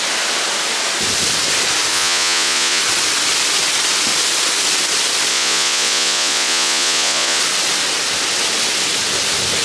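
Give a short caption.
Ribbon Falls, a thin waterfall, pouring and splashing onto moss-covered rock in a steady rush of falling water.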